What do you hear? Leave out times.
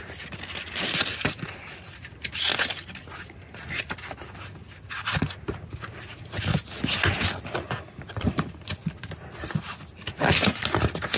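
Glossy pages of a K-pop album photo book being turned by hand: irregular paper swishes and rustles.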